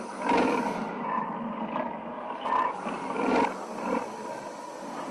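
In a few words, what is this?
dinosaur roar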